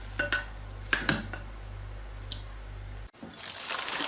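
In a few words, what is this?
plastic bag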